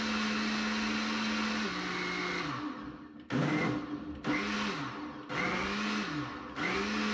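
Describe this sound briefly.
Countertop blender motor puréeing thick pumpkin soup.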